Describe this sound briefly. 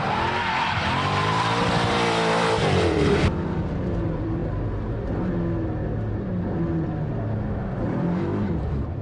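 LS2 V8 in a Mazda MX-5 NB race car, revving hard with tyre noise as it slides through a corner.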